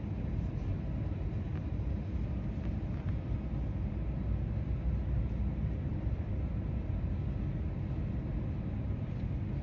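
Airbus A320 cabin noise on the approach: a steady low rumble of the engines and rushing air, with a faint steady hum above it.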